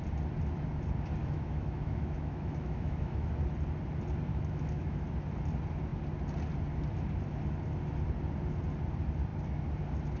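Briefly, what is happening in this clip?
Volvo FH 500 truck driving at a steady speed: its 13-litre six-cylinder diesel runs with an even, unchanging drone over tyre and road noise.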